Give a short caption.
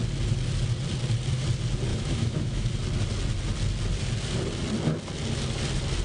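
Car cabin noise while driving on a wet, slushy snow-covered road: a steady low engine and road rumble with the hiss of the tyres on slush.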